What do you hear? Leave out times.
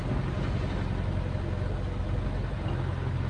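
CAT hydraulic excavator's diesel engine running steadily under load while the arm digs and swings, heard from inside the cab.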